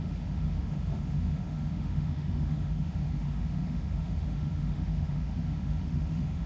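A steady, low rumbling hum of background machinery with no other distinct sounds.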